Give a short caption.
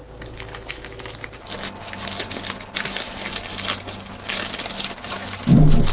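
Baking parchment being peeled off the top of a baked cake, crinkling and crackling in many small bursts.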